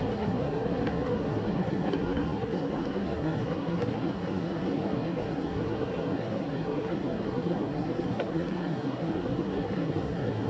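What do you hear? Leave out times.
Steady road and engine noise inside a moving vehicle's cab, tyres running on a wet, slushy road.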